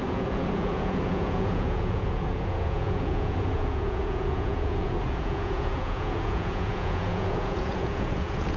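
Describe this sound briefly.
Large blower of a wind-driven water slide running: a loud, steady whirring drone with several low humming tones.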